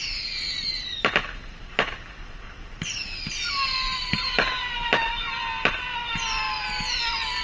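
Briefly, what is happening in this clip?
Fireworks being set off one after another: a whistle falling in pitch.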